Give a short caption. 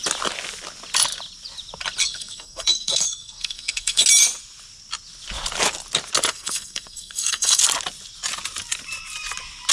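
Clinks, knocks and scrapes of a concrete core being worked loose from a diamond core bit.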